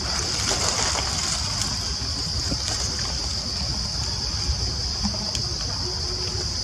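Steady high-pitched drone of forest insects, with a few faint light ticks and rustles.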